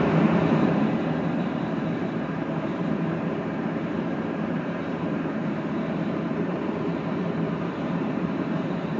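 Everlast 256Si inverter welder idling with nothing connected to its output, its cooling fan running as a steady noise that drops a little in level about a second in.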